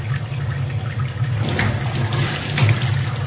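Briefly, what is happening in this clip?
Tap water running from a faucet into a stainless-steel sink, splashing over a small wet monkey sitting under the stream.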